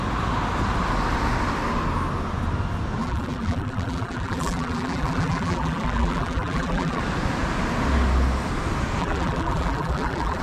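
City street traffic noise: a steady wash of passing cars and engines, with a short louder low rumble about eight seconds in.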